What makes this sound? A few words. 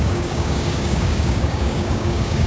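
drone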